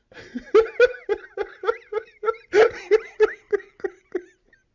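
A woman laughing hard: a long run of rapid, evenly spaced 'ha-ha' pulses, about three a second, trailing off near the end.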